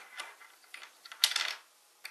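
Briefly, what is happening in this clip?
Plastic building-block pieces from a Sluban Town toy truck set clicking and clattering as they are handled: minifigures and parts knocked and snapped together.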